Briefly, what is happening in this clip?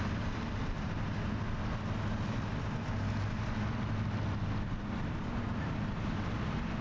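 Diesel farm machinery running steadily at work.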